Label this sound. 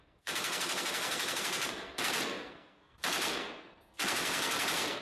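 machine gun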